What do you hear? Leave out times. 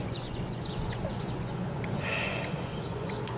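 Steady low rush of river water.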